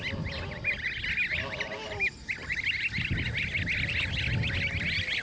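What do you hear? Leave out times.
A brood of Muscovy ducklings peeping continuously, many short high-pitched peeps overlapping.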